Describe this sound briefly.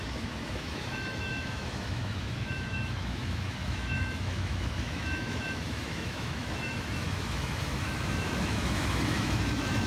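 Double-stack intermodal freight train rolling steadily past a level crossing: a continuous low rumble of railcar wheels on the rails.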